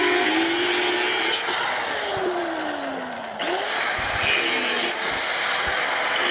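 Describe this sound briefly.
Handheld angle grinder with a thin abrasive disc cutting and grinding a flat steel bar: a steady, loud, hissing grind over the motor's whine.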